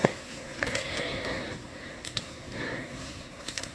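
A handful of faint, sharp computer keyboard and mouse clicks over low room hiss.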